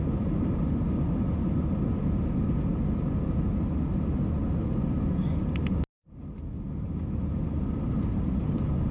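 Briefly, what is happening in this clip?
Airbus A320 cabin noise in the climb after takeoff: a steady low rumble of jet engines and rushing air.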